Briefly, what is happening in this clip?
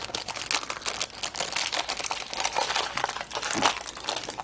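Thin plastic bag wrapping a phone wall charger crinkling and crackling without a break as hands pull at it, trying to get it open.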